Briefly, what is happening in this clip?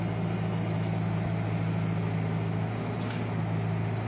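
Backhoe loader's diesel engine running steadily at close range while it works brick rubble.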